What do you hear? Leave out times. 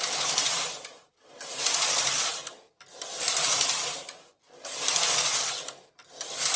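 LC2 lace carriage being pushed back and forth across the needle bed of a Silver Reed punchcard knitting machine to transfer stitches for the lace pattern.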